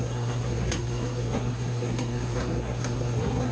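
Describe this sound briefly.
Consul 13 kg top-load washing machine switched on and humming steadily with a low electrical hum and faint scattered ticks, just before water starts to fill the tub.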